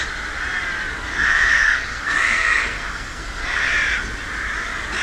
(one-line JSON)
{"title": "Kelmė, Lithuania, local crows", "date": "2019-06-12 12:30:00", "description": "every town has its local crows gathering....", "latitude": "55.64", "longitude": "22.94", "altitude": "121", "timezone": "Europe/Vilnius"}